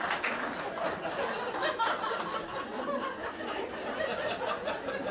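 Audience laughing and chuckling, a loose, irregular spread of laughter.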